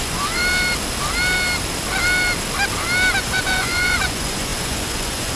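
Canada geese honking faintly, a series of rising-and-falling calls with several birds overlapping toward the end, stopping about three and a half seconds in.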